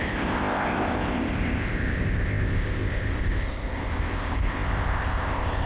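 Street traffic: cars driving past on a town street, with a deep rumble that grows louder toward the end as a car comes near. A brief high squeak sounds near the middle.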